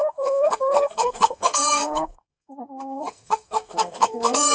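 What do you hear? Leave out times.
Chickens clucking.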